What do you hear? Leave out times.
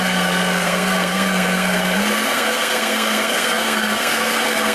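Dynapro vacuum blender blending cashews and water in a vacuum-sealed jar on its combo program.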